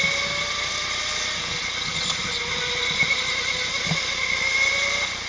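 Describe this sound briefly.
Go-kart motor whining as it drives hard round a track.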